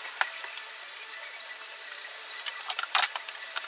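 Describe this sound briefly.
Poplar plywood panels knocking and tapping as they are handled and set down on a wooden workbench. There are a few scattered knocks.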